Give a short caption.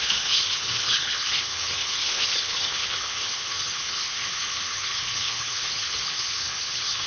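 Steady sizzling hiss of the gobhi gosht frying in its separated oil in the pot on the gas stove, with a few short clicks.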